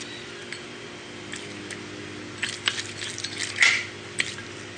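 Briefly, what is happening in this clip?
Raw pork chops being handled and laid into a ceramic bowl: scattered soft wet squishes and slaps, with occasional light clinks against the bowl, over a faint steady hum.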